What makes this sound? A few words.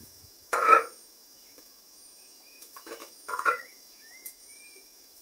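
insects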